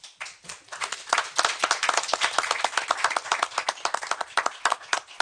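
A small audience applauding: clapping that starts sparse, fills in about half a second in, and thins out near the end.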